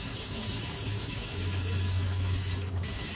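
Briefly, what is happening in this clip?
Electric tattoo machine buzzing in runs, switching on and off a few times as the needle works on skin.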